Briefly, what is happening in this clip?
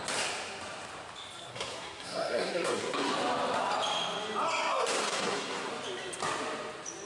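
Badminton rackets striking a shuttlecock during a doubles rally: a series of sharp smacks that echo in a large hall, over continual voices of players and spectators.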